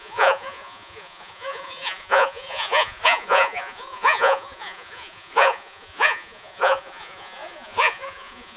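Small dog barking over and over in short, sharp barks, about fifteen in quick, irregular succession, as it runs an agility jumping course.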